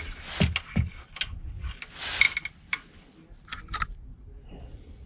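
Hand ratchet with a long 5 mm Allen bit clicking in short strokes as it loosens an oil pan bolt: a few quick clicks, then sparser ones, with a brief rustle about two seconds in.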